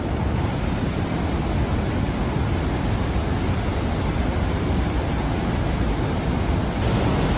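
The Rhine Falls' steady roar of falling water, a dense rushing noise with nothing else standing out; it grows a little louder about six and a half seconds in.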